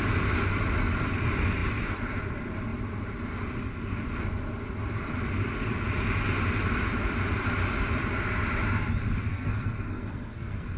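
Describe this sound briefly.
Wind rushing over the camera microphone of a paraglider in flight.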